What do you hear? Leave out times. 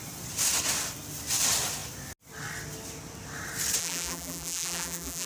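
Dry sand clumps being squeezed and crumbled by hand, giving a crisp crunching with loose grains pouring down in a gritty hiss.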